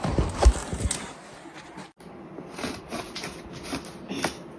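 Large cardboard box being handled, with a few heavy thumps in the first second. Later comes a run of light scratchy clicks as the packing tape along the lid's seam is slit open.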